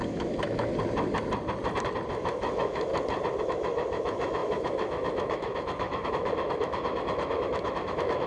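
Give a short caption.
1/8-scale live steam locomotive working.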